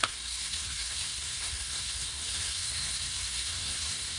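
Diced onion, carrot and celery sizzling in oil in a frying pan: a steady hiss, with one sharp click right at the start.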